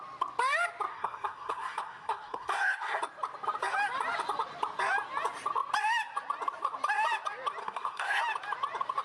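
A man imitating a chicken's clucking into a microphone: a rapid, unbroken run of short clucks, broken by a few longer calls that sweep upward.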